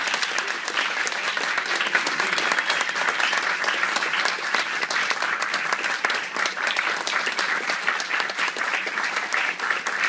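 Audience applauding: the steady, dense clapping of many hands.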